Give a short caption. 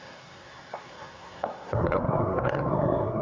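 Controlled explosive demolition of a power station's main buildings, heard from across the water.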